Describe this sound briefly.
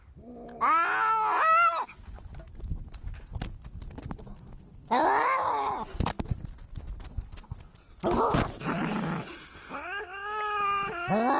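Cats caterwauling in a territorial standoff: about five long, wavering yowls that bend up and down in pitch.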